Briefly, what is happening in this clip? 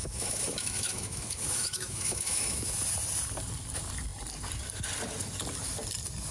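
Wind buffeting the microphone as a steady low rumble, with light footsteps and rustling on dry pine straw and grass.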